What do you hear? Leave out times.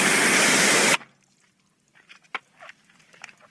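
Pressure washer jet spraying onto a car's lower door sill, rinsing off soap foam.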